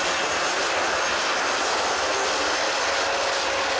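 Airbus A400M's four Europrop TP400 turboprop engines and counter-rotating propellers running as the aircraft moves along the runway: a loud, steady drone with a faint steady whine in it.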